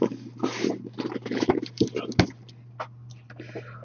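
A sealed cardboard card case being handled: scraping and rustling against the box with several short knocks, the sharpest about two and a half seconds in, over a steady low hum.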